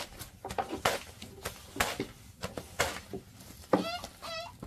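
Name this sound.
rolling pin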